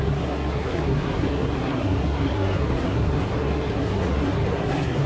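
Steady low drone and rumble of a moving bus or light-rail car heard from inside the passenger cabin, with a few faint clicks near the end.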